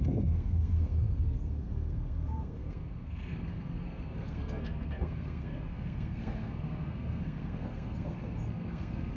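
A boat's motor runs with a steady low hum, slowing and dropping in level about one and a half to two and a half seconds in and then holding at a low, steady idle as the boat eases up.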